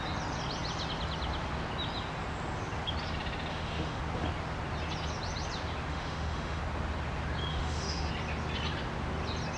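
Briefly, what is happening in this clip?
St. Croix River water flowing steadily, with birds chirping and calling above it.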